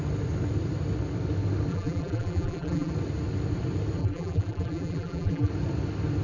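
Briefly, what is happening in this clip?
Carrier Infinity 80 (58CVA) two-stage gas furnace firing on high-stage heat: three burners lit and the two-speed draft inducer motor running on high. A steady, even hum with a rush of burning gas, during the burner warm-up before the circulating blower comes on.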